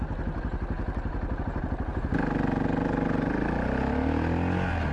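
Motorcycle engine idling with a steady pulse, then about two seconds in it pulls away, its pitch climbing as it accelerates. Near the end the pitch drops at a gear change and starts climbing again.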